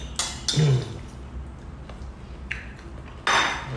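Metal fork clinking and scraping on a ceramic dinner plate while eating, with a few sharp clicks and one loud clink near the end.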